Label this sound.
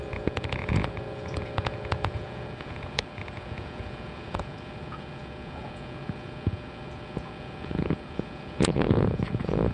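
hum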